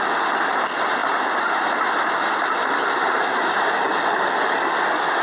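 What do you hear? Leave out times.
Freight train of tank wagons passing close by, its steel wheels rolling on the rails.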